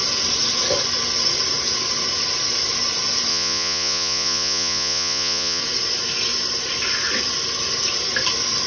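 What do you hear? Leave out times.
Bathroom sink faucet running steadily into the basin while hair dye is rinsed out under it by hand.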